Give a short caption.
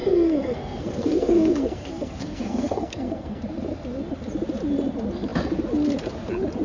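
Several domestic pigeons cooing together, their low, wavering coos overlapping without a break.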